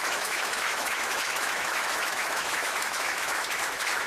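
A roomful of people applauding steadily, a dense patter of many hands clapping.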